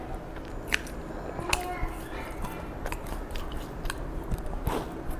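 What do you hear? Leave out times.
Close-miked chewing and biting of a sesame-coated pastry, a steady run of small crunches and mouth clicks.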